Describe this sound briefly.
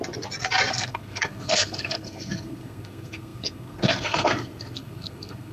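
Soft scratching and rustling of card stock being handled and a glue applicator worked across it, in a few short bursts with small sharp clicks between.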